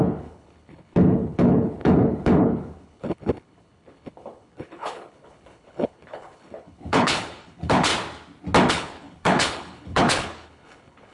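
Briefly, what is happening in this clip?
Hammer knocking a wooden ceiling board tight into place.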